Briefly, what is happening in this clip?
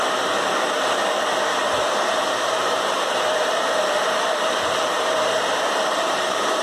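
Handheld hair dryer running steadily, a rush of air with a steady hum in it, drying fresh metallic PVA paint on an MDF box.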